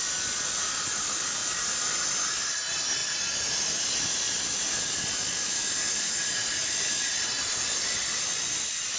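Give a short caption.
Handheld angle grinder cutting score lines into a concrete block: a loud, steady, high-pitched grinding whine.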